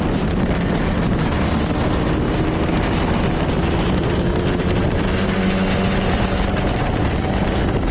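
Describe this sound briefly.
Yamaha Bravo snowmobile's single-cylinder two-stroke engine running under way.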